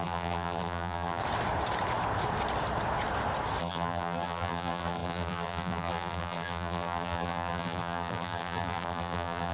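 Hoofbeats of a Paint mare loping around the poles on soft sand footing: irregular, muted thuds over a steady hiss of background noise.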